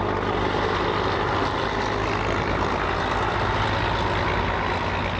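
Engine of a vintage bus running steadily as it drives slowly past, a low even hum.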